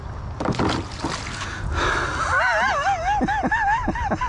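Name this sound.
water splash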